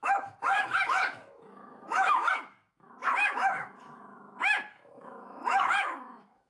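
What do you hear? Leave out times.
Pomeranian barking in quick volleys of several barks at a time with short pauses between, alert barking at another dog seen outside the window.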